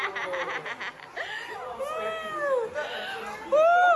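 Laughter, then several drawn-out vocal exclamations that rise and fall in pitch, the loudest near the end.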